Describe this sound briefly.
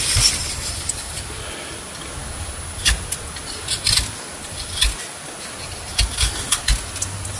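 Mora 122 carving knife slicing small shavings off a basswood block.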